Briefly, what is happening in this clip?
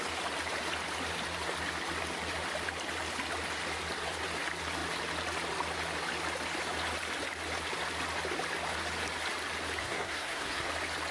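Fast-flowing forest stream rushing steadily.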